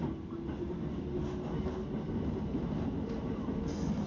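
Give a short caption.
Hakone Tozan Railway electric train pulling away from a station, heard from inside the car.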